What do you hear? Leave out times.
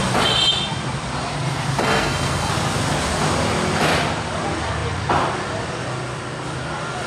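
Street noise: motor vehicle engines running, with indistinct voices and a few knocks.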